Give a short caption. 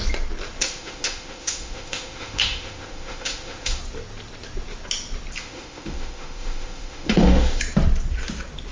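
Eating sounds of people eating by hand from plates: chewing and lip smacks with scattered light clicks of dishes.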